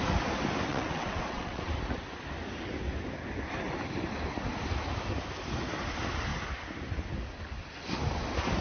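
Small waves breaking and washing up a sandy beach, with wind buffeting the microphone. The wash dips briefly and then swells again about seven and a half seconds in.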